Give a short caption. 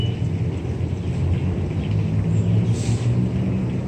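Street traffic.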